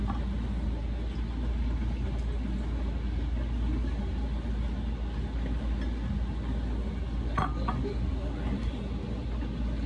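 Steady low hum of a running dishwasher. About seven and a half seconds in there is a sharp clink of kitchenware, with a fainter one just after.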